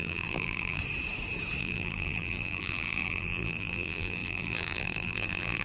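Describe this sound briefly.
Crickets chirring in a steady, unbroken high drone, with a few faint light taps.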